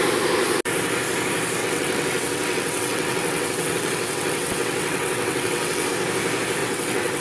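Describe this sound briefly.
Steady machine hum of an air compressor running, under the hiss of a compressed-air paint spray gun laying on a colour coat.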